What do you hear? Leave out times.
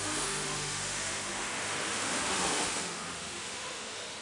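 A motor vehicle driving past close by.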